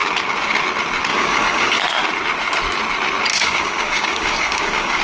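Plastic toy logs clicking and clattering as they are lifted by hand off a toy train's log wagon: a few sharp clicks, the loudest about one and a half seconds in, over a faint steady hiss.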